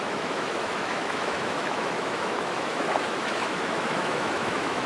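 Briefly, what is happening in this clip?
Fast mountain river rapids rushing steadily over rocks, with a few faint clicks.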